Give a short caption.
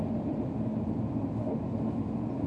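Steady running noise inside a high-speed train cabin at speed: an even low rumble and hum of the train, with a few faint clicks.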